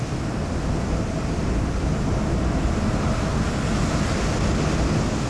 Cafe Tissardmine, Tissardmine, Marokko - Desert Wind
A sand storm at Cafe Tissardmine, recorded with two AKG SE 300B placed by each window.
Tisserdmine, Morocco, 3 April 2019, 14:30